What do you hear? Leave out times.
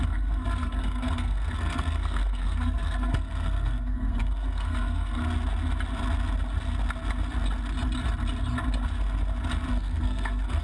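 Mitsubishi Lancer Evolution IX rally car at speed on a gravel stage, heard from inside its roll-caged cabin: its turbocharged four-cylinder engine running with loud, steady tyre and gravel road noise.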